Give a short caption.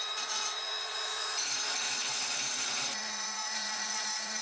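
Apex Forge cordless rotary tool with a diamond bit spinning up with a rising whine.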